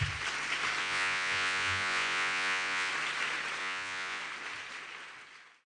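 Audience applauding, easing off slightly and then cut off suddenly near the end.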